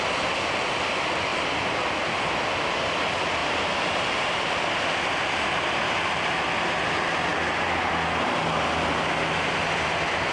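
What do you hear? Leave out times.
Floodwater overflowing a dam spillway and cascading down into a rocky gorge: a loud, steady rushing of falling water.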